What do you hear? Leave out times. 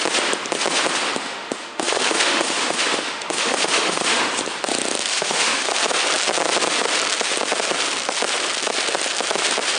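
Fireworks display: a dense run of crackling and bangs from many shells.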